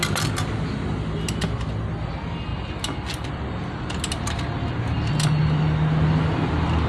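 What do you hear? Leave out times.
Scattered metallic clicks and clinks of a socket wrench on the spark plugs in the engine's plug holes, over a steady low vehicle rumble that swells and fades slowly.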